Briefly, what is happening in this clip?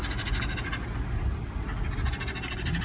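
Low, steady rumble of a car's engine and tyres heard from inside the cabin while it rolls slowly along a paved drive.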